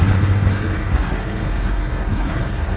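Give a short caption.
Steady road traffic noise.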